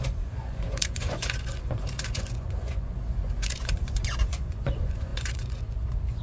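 A steady low engine hum runs under a stream of irregular sharp clicks and crackles.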